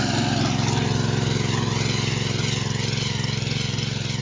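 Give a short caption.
Small air-cooled engine of a 7.5 hp power weeder running steadily under load as its rotary tines till dry soil, gradually getting quieter.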